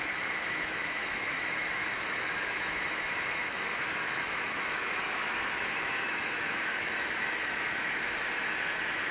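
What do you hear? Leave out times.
Traub automatic lathe running and cutting metal, a steady loud mechanical noise with a hiss.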